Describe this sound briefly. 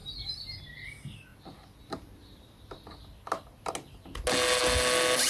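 Cordless drill driving a screw into the Kärcher K5 pressure washer's plastic housing.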